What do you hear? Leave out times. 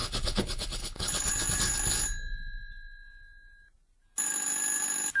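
Telephone bell ringing in two rings.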